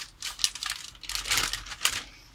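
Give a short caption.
Baking paper crinkling and rustling under a gloved hand that pats and presses an oiled raw beef patty, in a string of short, irregular rustles.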